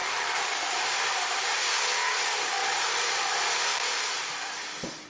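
Electric jigsaw running as its blade saws through a wooden board, a steady buzzing rasp. It winds down about four and a half seconds in, followed by a single knock.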